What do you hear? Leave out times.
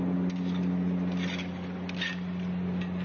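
Steady low machinery drone of the ship's equipment.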